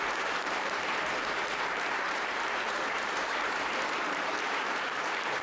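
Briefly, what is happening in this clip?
Sustained applause from a large gathering, many people clapping in a dense, steady stream.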